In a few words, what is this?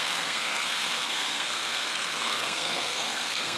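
deep frying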